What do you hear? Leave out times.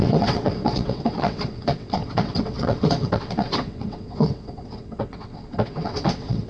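Metal spoon stirring sticky glue-and-detergent slime in a clear plastic tub: a faint run of quick, irregular small clicks and taps.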